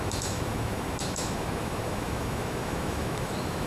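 Computer mouse clicking: a quick pair of clicks near the start and another pair about a second later, selecting an option from a drop-down menu, over a faint steady hiss.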